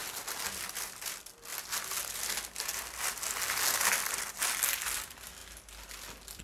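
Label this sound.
brittle crushing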